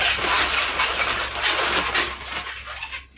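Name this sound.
balloon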